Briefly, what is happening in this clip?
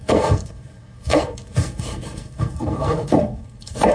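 Knife chopping on a cutting board.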